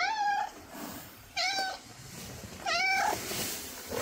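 Calico cat meowing: three clear meows about a second and a half apart, the first the longest, then a short fourth one at the end.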